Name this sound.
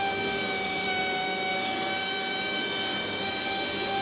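sander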